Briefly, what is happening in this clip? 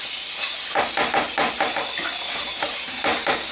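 Wire whisk clattering against the side of a metal saucepan in short bursts of rapid ticks as cornmeal is whisked into boiling water.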